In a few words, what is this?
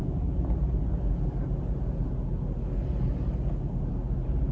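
test tone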